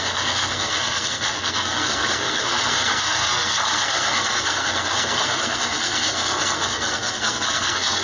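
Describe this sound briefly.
Shaving brush scrubbing soap lather on a shaved scalp: a continuous wet rub of bristles on skin that swells and eases with the strokes.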